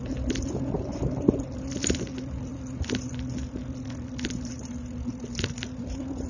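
Ride noise from a moving bike picked up by a handlebar-mounted phone: a low road rumble and a steady low hum, with frequent short clicks and rattles from the mount and bike over the pavement.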